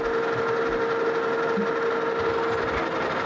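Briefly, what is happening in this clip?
Metal lathe running steadily while a carbide insert takes a very light finishing pass along a metal axle shaft, with a constant whine over the machine's running noise.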